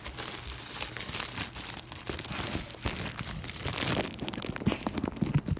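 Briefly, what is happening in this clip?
Kitchen handling noises.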